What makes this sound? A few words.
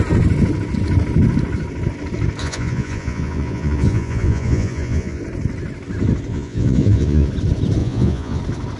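wind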